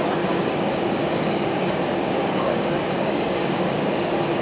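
Steady cabin noise inside a Batik Air jet airliner taxiing at low power: an even rush of engine and air-conditioning noise with a low hum and a thin, steady high whine.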